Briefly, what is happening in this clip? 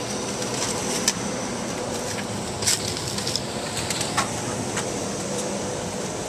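Steady mechanical hum and hiss, broken by a few short clicks and taps.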